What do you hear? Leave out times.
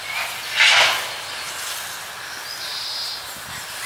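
Birds chirping in the background over a quiet outdoor ambience.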